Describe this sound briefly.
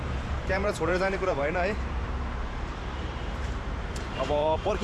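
A man talking in short phrases over a steady low rumble of road traffic.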